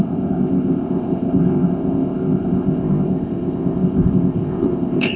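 Steady low hum of several held tones, with one brief sharp click near the end.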